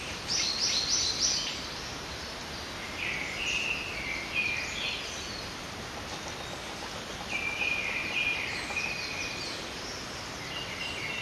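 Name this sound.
songbird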